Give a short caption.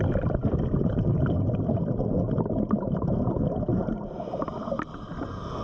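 Underwater sound of a diver breathing through a scuba regulator: long low bubbling exhalations alternate with short hissing inhalations, about three breaths in all.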